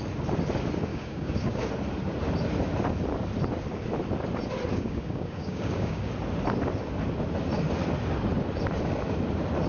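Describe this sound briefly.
Freight cars loaded with steel rolling past close by: a steady rumble of steel wheels on rail, with clickety-clack over the rail joints and occasional brief high wheel squeals.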